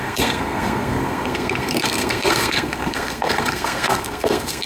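Fingers opening a small cardboard cosmetics box: scraping and rustling of cardboard and packaging, with a few sharp clicks scattered through.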